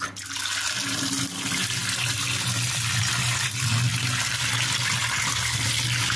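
Water running steadily over fresh chhena curds, rinsing out the sourness of the citric acid used to split the milk; the flow starts about half a second in.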